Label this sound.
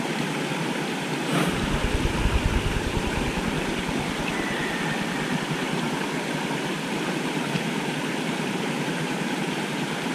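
ambient noise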